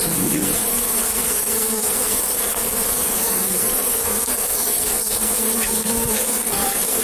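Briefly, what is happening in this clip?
A swarm of honey bees buzzing in a dense, steady hum over the opened log hive and its exposed comb, with a steady high hiss above it.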